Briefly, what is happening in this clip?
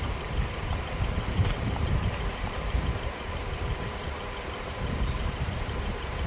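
Road and wind noise inside a moving car.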